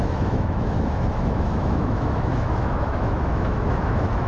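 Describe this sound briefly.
Steady road and wind noise from a moving car, heavy in low rumble.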